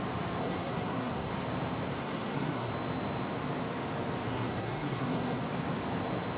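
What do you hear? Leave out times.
Steady rushing air noise from a bank of air-cooled condenser fans running.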